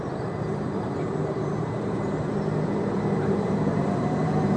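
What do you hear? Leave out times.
Southern Class 377 Electrostar electric multiple unit accelerating past, growing louder, with wheel-and-rail rumble under its electric traction whine.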